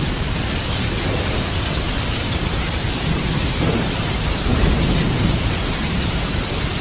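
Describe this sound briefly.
Steady rain falling, a dense even hiss.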